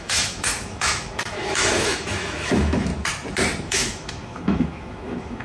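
A quick run of about ten sharp taps or slaps, roughly two or three a second, stopping about four seconds in.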